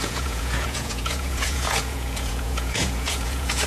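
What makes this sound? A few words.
card pack wrapper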